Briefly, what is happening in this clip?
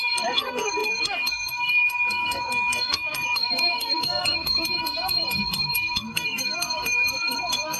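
Hand bell rung rapidly and without pause to signal the last lap of a track race.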